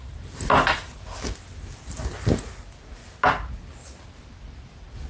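A few sharp knocks and taps, two close together about half a second in and two more later, from the purse and small items being handled.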